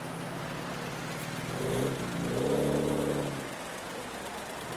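BMW M3 F80's twin-turbo straight-six running loud through Akrapovic straight pipes, burbling at low revs as the car moves off. A brief blip about two seconds in, then a fuller rev that rises and falls around three seconds in, before it settles back to a low burble.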